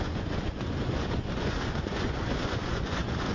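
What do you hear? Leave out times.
Steady wind noise buffeting a GoPro's microphone on a Yamaha FJR1300AE motorcycle cruising at motorway speed, with the bike's engine and tyre noise mixed in beneath.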